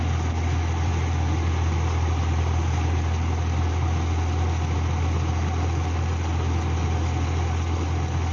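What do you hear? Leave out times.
Swaraj 744 FE tractor's three-cylinder diesel engine running steadily under load as it drives a rotavator through a flooded paddy field.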